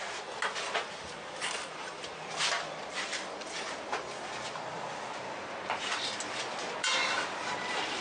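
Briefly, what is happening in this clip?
Aluminium window-frame profiles and hand tools clinking and tapping at irregular intervals as a glass pane is fitted into the frame, with a few louder knocks among lighter ticks.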